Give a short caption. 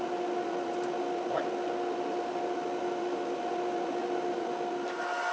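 Steady machine hum with several level whining tones, like a fan-driven appliance running.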